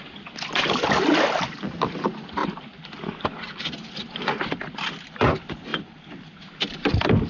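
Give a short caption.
Kayak paddling through a narrow, snag-filled creek: irregular paddle splashes and drips, broken by sharp knocks of the paddle against the hull.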